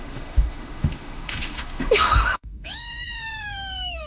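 Rustling and a few knocks, then, after a short break, a tabby kitten giving one long meow that rises and then falls in pitch near the end.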